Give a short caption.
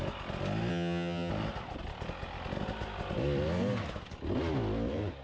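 KTM 300 two-stroke dirt bike revving hard in short bursts while it climbs a rocky creek bed.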